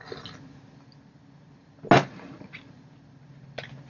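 Handling of a CD: a faint rustle, then one sharp knock about halfway through as the CD is put down on a hard surface, followed by a few light clicks.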